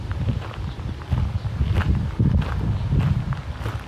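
Footsteps of a person walking at an even pace along a path, each step a soft low thud with some light scuffing.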